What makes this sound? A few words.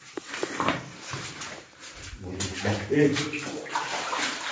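laughter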